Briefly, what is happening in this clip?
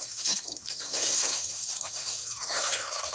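A flock of chickens clucking and calling, with many short sharp taps among the calls.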